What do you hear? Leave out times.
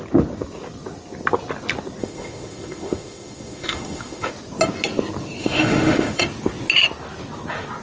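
A person eating chicken soup with a spoon: chewing, with scattered sharp clicks and taps of the spoon against the plate.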